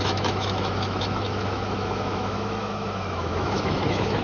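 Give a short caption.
Heavy diesel earth-moving machinery running: a steady engine hum with scattered clanks and rattles.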